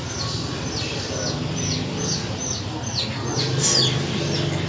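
A small animal calling: a regular series of short, high chirps, each falling in pitch, about three a second, over a low steady hum.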